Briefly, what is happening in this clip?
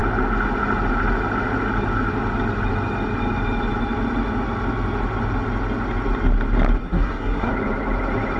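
Yamaha Royal Star's V4 engine running under way at cruising speed, heard from the bike itself over a low wind rumble.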